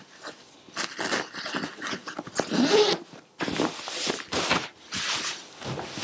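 Zip being run closed along the base of a fabric dog-bed cover, with rustling of the cover fabric. Then the padded bed is lifted and flipped over: louder fabric scuffs and soft knocks about halfway through.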